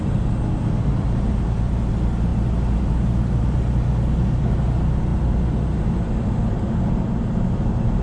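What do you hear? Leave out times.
Truck engine and road noise, a steady drone while driving at constant speed.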